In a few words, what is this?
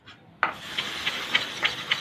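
aerosol spray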